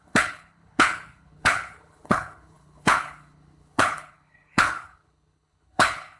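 Finned metal electric-motor housing knocked down repeatedly against a stone block: ten sharp knocks, roughly two-thirds of a second apart, each with a short ring. The knocks drive the copper-wound stator evenly down into the new housing.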